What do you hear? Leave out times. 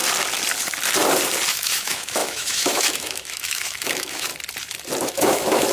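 Plastic instant-noodle packets crinkling and tearing as they are opened one after another in uneven bursts, with dry noodle blocks dropping onto a metal tray.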